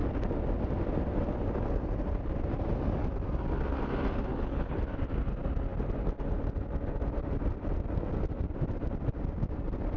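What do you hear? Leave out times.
Wind rushing over the camera microphone on a Yamaha XMAX 300 maxi-scooter at highway speed, over the steady drone of its single-cylinder engine and tyre noise.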